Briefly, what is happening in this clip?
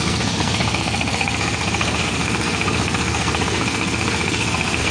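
Engine-driven grain thresher running at a steady speed while rice stalks are fed into its threshing drum, giving a continuous engine drone with a dense rushing hiss over it.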